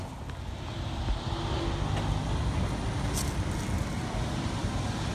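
Steady road traffic noise from passing vehicles, mostly low in pitch.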